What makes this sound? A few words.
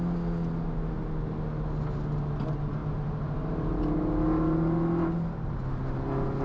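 car engine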